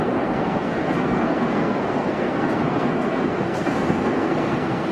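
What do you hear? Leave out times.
Electric commuter trains running past close below.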